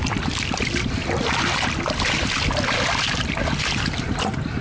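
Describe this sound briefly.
Splashing and sloshing in shallow muddy floodwater as hands grab through it and bare feet wade, in many short irregular splashes.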